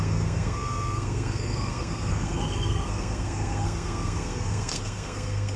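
Diesel engines of a working excavator and a dump truck running steadily with a low rumble, with short faint beeps now and then. A single sharp knock comes about five seconds in.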